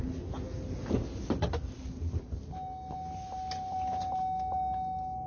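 Pickup truck door latch clicking open about one and a half seconds in, then the cab's dashboard warning chime sounding as one steady tone from about two and a half seconds in.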